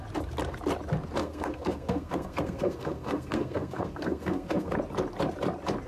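A hand beating slimy nkui mixture with rock salt in a plastic basin: quick, rhythmic wet slaps, about five a second.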